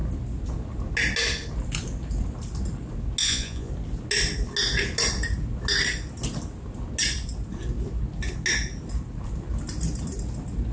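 A kitchen utensil clinking against a metal soup pot and a glass jar as broth is scooped out of the pot: about ten short, sharp clinks at irregular intervals.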